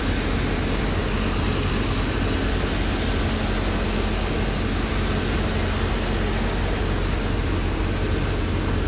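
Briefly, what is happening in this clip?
The diesel engines of a 225-horsepower New Holland T7 tractor towing a sugarcane trailer and of a sugarcane harvester loading cane into it, running together steadily under load.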